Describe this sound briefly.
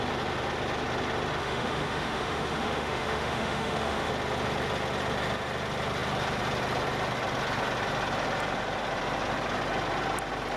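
Scania P400 tipper's six-cylinder diesel engine running steadily while the hydraulic ram raises the steel tipper body.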